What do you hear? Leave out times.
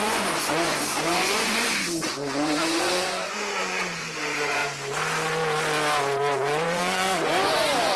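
Rally car engines at full effort on a tarmac stage.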